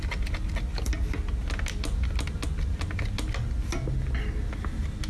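Rapid, irregular light clicking, several clicks a second, over a steady low hum: small plastic keys or controls being pressed and worked by hand.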